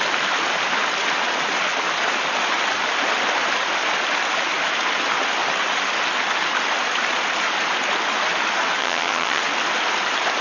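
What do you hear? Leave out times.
Flowing river water rushing over rapids.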